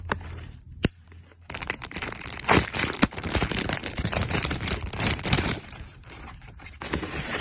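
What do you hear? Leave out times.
Bubble wrap and plastic packaging crinkling and crackling as items are unwrapped and handled by hand. It comes in busy stretches.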